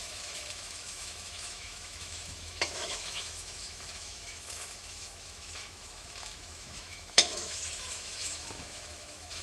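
Hot tempered sugar syrup being spooned over cut dhokla: a steady faint sizzle and hiss, with a steel ladle clinking against the metal pans twice, the second clink, about seven seconds in, the loudest.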